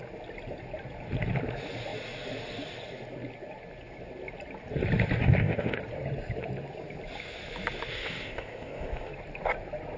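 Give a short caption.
Scuba regulator breathing heard underwater.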